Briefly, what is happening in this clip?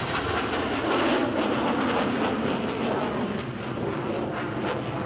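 Twin jet engines of an F/A-18 Hornet fighter in flight: a steady rushing noise with a rough crackle running through it.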